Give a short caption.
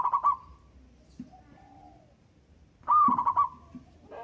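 Local zebra dove (perkutut) cooing.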